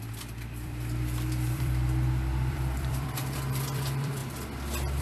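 Low steady rumble of an engine, with a humming tone that fades out about halfway through.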